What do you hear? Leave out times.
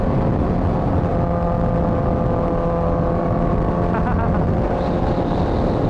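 Kawasaki Ninja H2's supercharged inline-four running at freeway speed, heard from the rider's seat over heavy wind rush. The engine note holds steady.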